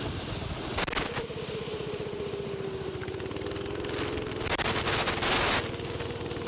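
Small go-kart engines running as karts pass one after another on a wet track, one engine's pitch dipping slightly and then climbing again as it picks up speed. There are two bursts of hiss, a short one about a second in and a louder, longer one about five seconds in.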